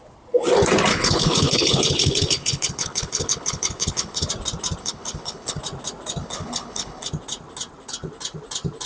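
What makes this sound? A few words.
lawn mower engine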